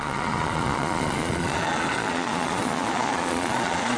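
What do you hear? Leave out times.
Tokaido Line commuter electric trains passing: steady rumble of wheels on the rails with a steady motor hum.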